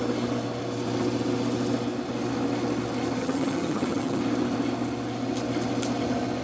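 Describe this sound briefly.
Small wood lathe's motor running steadily at slow speed, with a steady hum, while CA glue is wiped onto a spinning pen blank.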